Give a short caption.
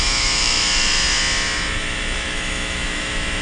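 Steady electrical hum and buzz made of many even tones.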